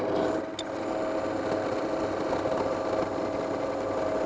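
Electric power tool running steadily at a constant pitch, starting abruptly and keeping an even level throughout.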